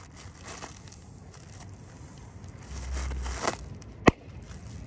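Light scraping and rustling of something being pressed by hand, a brief low rumble, then a single sharp, loud pop about four seconds in as the item bursts.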